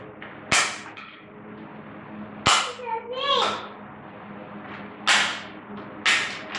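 Small hard plastic toys knocked and set down on a table, about five sharp clacks one to two seconds apart.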